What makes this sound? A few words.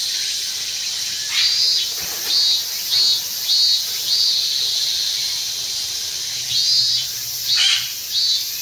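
chirps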